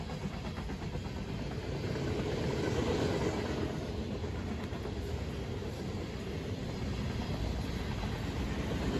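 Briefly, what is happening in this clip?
Freight cars of a passing freight train rolling by at speed.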